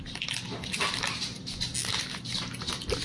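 Foil trading-card booster-pack wrapper crinkling in the hands as the torn pack is worked open and the cards pulled out: a run of small, irregular crackles.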